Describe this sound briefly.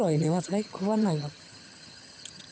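A person's voice speaking in three short spells, over a low steady hiss.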